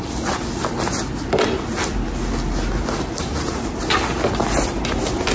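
Handling noise from folding a satin jacket and its packaging on a table: soft rustling and scattered light taps, with one louder thump about one and a half seconds in.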